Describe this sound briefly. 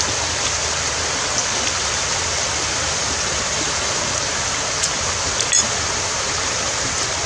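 Shallow rocky river running: a steady rush of water.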